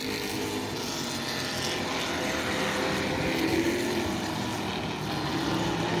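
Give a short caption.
A field of vintage stock cars, V8 and inline-six engines, racing around a short oval. Several engines overlap, rising and falling in pitch as the cars go by.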